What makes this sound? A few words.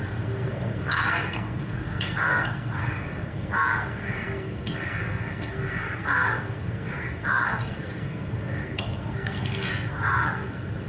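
bird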